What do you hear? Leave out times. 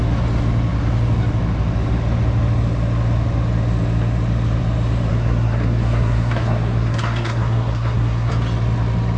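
Kubota U25 mini excavator's diesel engine running steadily as the machine tracks up the loading ramps onto a trailer.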